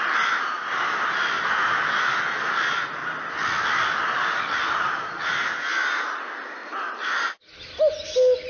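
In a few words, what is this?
birds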